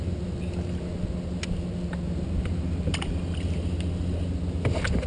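Steady low hum of a bass boat's bow-mounted electric trolling motor, with a few faint sharp clicks from casting and reeling a lure.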